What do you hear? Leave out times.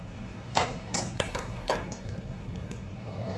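Irregular light plastic clicks and taps from a three-tier plastic ball-track cat toy as a cat paws at it and the balls knock in the tracks.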